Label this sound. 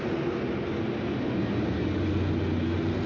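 monster truck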